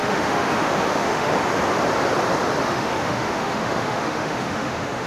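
Steady rush of river water, an even hiss that fades a little toward the end.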